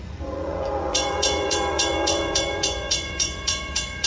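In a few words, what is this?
crossing bell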